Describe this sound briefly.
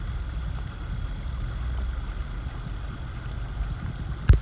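Low, steady rumble of a stopped car, heard from inside the cabin, broken by a few sharp clicks and knocks.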